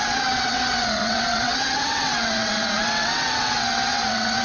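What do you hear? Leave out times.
Brushless motors and propellers of a GEPRC Cinelog35 Performance FPV drone, heard through its onboard camera: a loud, steady buzzing whine whose pitch dips and recovers several times as the throttle changes.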